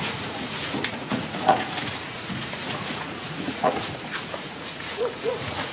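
Soft rustling and shuffling of people moving on a straw-covered floor, with scattered light clicks. A few short, low hoot-like calls come through, some in pairs near the end.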